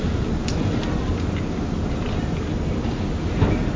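Steady low rumble of background room noise, with a faint click near the start and a short knock near the end.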